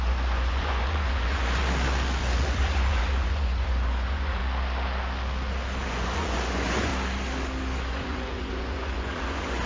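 Sea surf breaking and washing onto a beach in a continuous rush, with a steady low rumble underneath.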